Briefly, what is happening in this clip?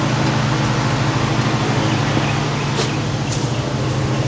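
Steady machine hum, like a fan running, with a few faint clicks of small metal parts being handled as a bracket is taken apart by hand.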